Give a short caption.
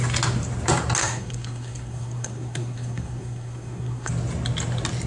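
Light scattered clicks and taps of hard plastic parts being handled and fitted together on a small plastic robot body.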